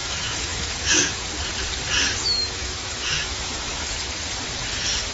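A person's short, sharp breaths, one every second or so, over a faint steady background; a brief high chirp about two seconds in.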